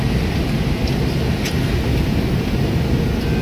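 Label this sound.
airliner cabin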